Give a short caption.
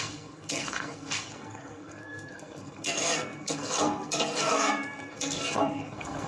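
Spatula scraping and knocking against a metal kadai while stirring a simmering mushroom-and-potato curry.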